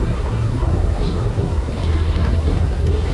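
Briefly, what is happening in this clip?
Open-water ambience around a boat: a steady low rumble of wind and water, with faint, scattered bird chirps.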